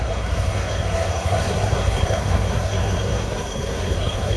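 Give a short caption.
Diesel-hauled double-deck passenger trains running past station platforms: a steady low rumble of engine and wheels on the rails.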